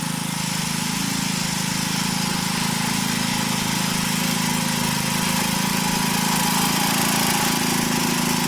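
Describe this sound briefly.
Sears ST16 garden tractor engine running steadily under load while pulling a plow through garden soil.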